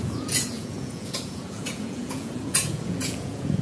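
Light, irregular clicks and taps, roughly two a second, as fingers pick through slices of green mango, papaya and green banana on a steel tray.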